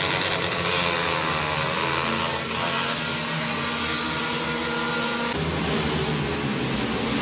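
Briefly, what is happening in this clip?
A pack of small dirt-track racers running laps, their high-revving engines rising and falling in pitch as they go round.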